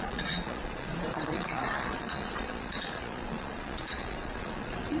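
Chopsticks and a fork clinking lightly against ceramic bowls while noodles are eaten: several short, scattered clinks.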